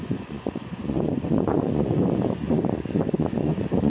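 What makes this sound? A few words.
horn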